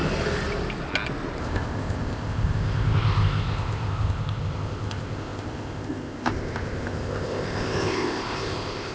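Road traffic passing close by, motor vehicle engines running, with a few sharp clicks.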